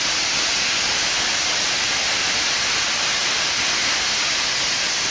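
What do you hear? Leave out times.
Steam locomotive blowing off steam: a loud, steady hiss of escaping steam.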